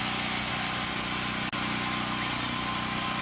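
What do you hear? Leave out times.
Small engine running steadily at idle.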